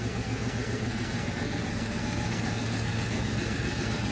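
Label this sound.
train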